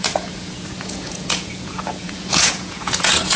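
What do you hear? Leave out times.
Crinkling and tearing of a toy blind-pack wrapper as it is opened by hand. A few faint clicks come first.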